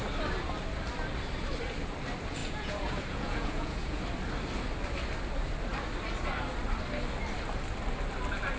Taipei, Taiwan - Walking in the underground mall
Walking in the underground mall, Direction to MRT station, Clammy cloudy, Binaural recordings, Zoom H4n+ Soundman OKM II
Taipei City, Taiwan, 10 February